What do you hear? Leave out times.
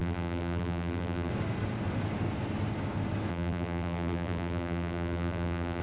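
Case IH combine harvester heard from inside its cab, running steadily while harvesting wheat: a constant engine and threshing drone with a strong low hum, the engine at about 2100 rpm under roughly 70% load.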